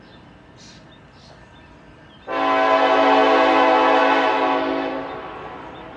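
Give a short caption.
Locomotive air horn of an approaching BNSF train sounding three blasts.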